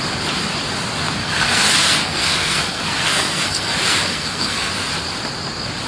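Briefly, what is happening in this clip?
Insects chirping steadily in a fast, even pulse at a high pitch.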